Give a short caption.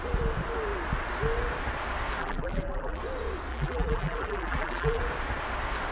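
Owl-like hooting.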